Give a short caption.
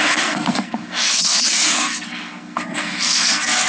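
Cardboard box scraping as it slides out of its snug cardboard sleeve, in three drawn-out rubs.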